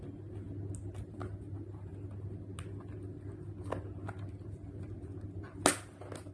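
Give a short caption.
Handling noises from a small cardboard phone box: scattered light clicks and taps.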